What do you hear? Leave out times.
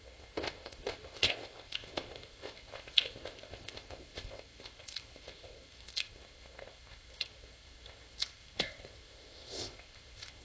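Close-miked chewing of a mouthful of leafy salad: moist crunching of fresh greens.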